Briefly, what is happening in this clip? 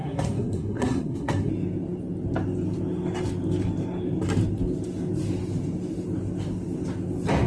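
Black plastic slotted spatula scraping and tapping in an enamel baking dish as a cheese-topped potato gratin is cut and lifted: a few soft clicks over a steady low hum.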